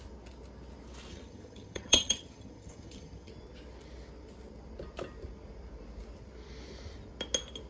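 Metal spoon clinking against ceramic dishes and scraping as mayonnaise is spread on a split French bread loaf: a handful of sharp clinks, the loudest about two seconds in, with soft scraping between them.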